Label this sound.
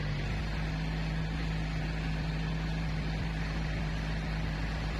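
boat engine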